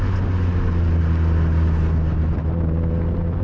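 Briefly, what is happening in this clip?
Nissan Note Nismo S's 1.6-litre four-cylinder running through a Nismo titanium muffler while driving, over steady tyre and road noise.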